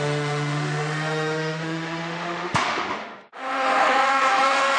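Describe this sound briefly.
Hill-climb race cars accelerating hard up the course, engines revving high and rising and falling through gear changes, with sharp exhaust backfire bangs. Several separate passes, each cut off suddenly.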